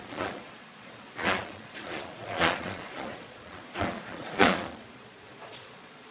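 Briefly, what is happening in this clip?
Masking tape being peeled off a painted wall, strip after strip.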